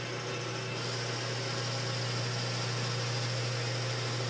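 South Bend 13-inch lathe running with a boring bar taking a light finishing cut inside a metal bore: a steady hum with a high, even whine over it.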